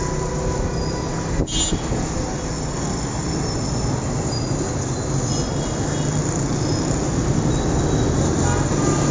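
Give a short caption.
Steady road-vehicle noise, a low rumble of engines and traffic.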